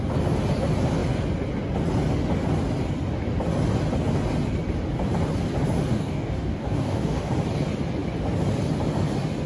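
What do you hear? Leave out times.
Freight train of open box wagons and container flat wagons passing close by: a steady noise of steel wheels running on the rails, with some clatter over the rail joints.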